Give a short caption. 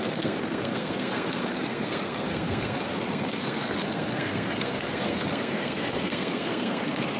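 Whole fish sizzling in an open foil wrap over a charcoal grill: a steady hiss with faint crackles now and then.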